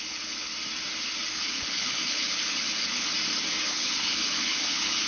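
Bathroom sink tap running in a steady stream, slowly growing a little louder.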